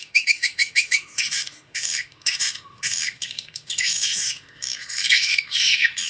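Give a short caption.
Recorded swiftlet call (suara panggil walet) played through horn tweeters: dense, fast trains of high, buzzy chirps and twitters in a mating-type (birahi) call, a sound used to lure swiftlets into a nesting house.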